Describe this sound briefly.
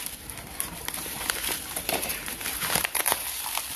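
Plastic bubble wrap crinkling and crackling continuously as it is handled, cut with scissors and pulled off a cardboard parcel.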